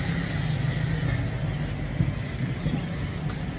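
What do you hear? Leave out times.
Steady low rumble of street traffic.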